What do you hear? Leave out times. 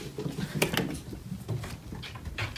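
Footsteps climbing carpeted stairs as a run of low thuds.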